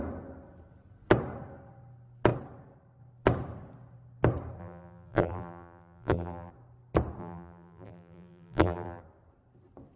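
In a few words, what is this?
footsteps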